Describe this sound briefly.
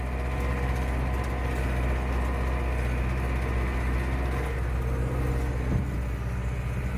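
Zetor 6340 tractor's four-cylinder diesel engine running steadily under load while skidding an oak log, heard from inside the cab.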